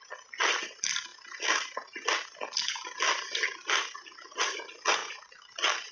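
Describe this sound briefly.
Reshaped ice coated in matcha powder being bitten and chewed.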